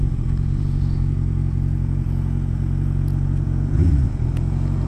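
Kawasaki ZX1000 inline-four motorcycle engine running at a steady, low engine speed, quiet and smooth, with a brief dip and rise in pitch about four seconds in.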